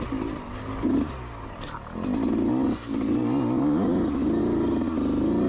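Dirt bike engine revving up and down under throttle, dropping off briefly about three seconds in, then held at fairly steady revs.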